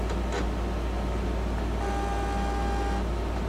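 A few light clicks, then a Silhouette Cameo cutter's carriage motor whines at one steady pitch for about a second as it moves the tool head into position over a registration mark.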